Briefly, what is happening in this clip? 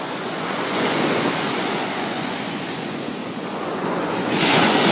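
Ocean surf breaking and washing up on a sandy beach.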